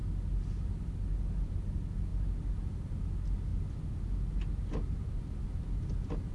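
BMW X5 xDrive50i driving, heard as a steady low rumble, with a few short clicks or knocks a little past the middle.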